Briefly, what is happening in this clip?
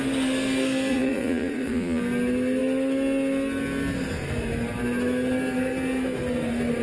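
Racing snowmobile engine running hard at high revs, its pitch wavering up and down with the throttle through the corners.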